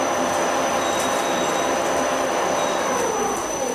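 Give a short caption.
Automatic packaging machine running, its drive giving a steady multi-tone whine with faint intermittent mechanical clicks.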